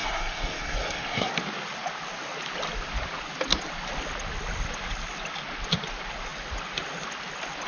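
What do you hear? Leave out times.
Soft water lapping against a small boat's hull, with scattered light clicks and scrapes of a fillet knife cutting into a bowfin.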